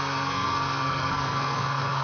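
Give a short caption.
MX2 aerobatic plane's piston engine and propeller running, heard on board as a loud, steady drone with rushing air.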